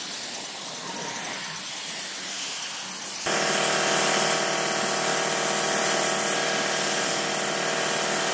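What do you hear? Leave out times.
Gravity-feed compressed-air paint spray gun hissing steadily as paint is sprayed, in several stretches broken by cuts. A steady hum with several pitches sits behind the hiss in some stretches.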